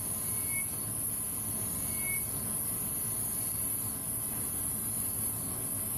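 Cam grinding machine running steadily as its wheel grinds a lobe of a hard-steel billet 5.9 Cummins camshaft under a flood of coolant oil: a constant high grinding hiss over a machine rumble.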